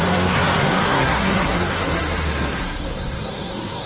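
A car engine running as a white SUV drives up and pulls in, its low hum steady at first and fading away about three seconds in.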